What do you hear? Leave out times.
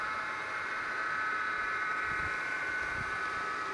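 Panasonic RULO robot vacuum running: a steady, high motor whine from its suction fan and brushes.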